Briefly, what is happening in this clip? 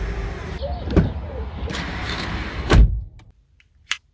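Handling sounds inside a parked Volkswagen car: a string of sharp clicks and knocks around the driver's door controls and power-window switch.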